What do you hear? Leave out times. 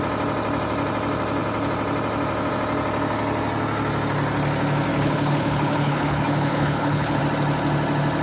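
Detroit Diesel 12V71 two-stroke V12 marine diesel idling steadily, just started after its blowers were refitted.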